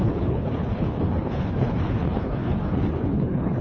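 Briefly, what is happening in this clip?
Airflow buffeting the camera's microphone during paraglider flight: a steady, loud rush of wind noise, heaviest in the low range.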